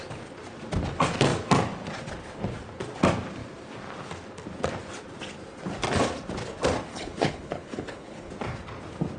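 Boxing gloves thudding as punches land, mixed with the boxers' shoes stepping and scuffing on the ring canvas, in irregular clusters of knocks. The loudest cluster comes about one and a half seconds in, with another sharp hit about three seconds in.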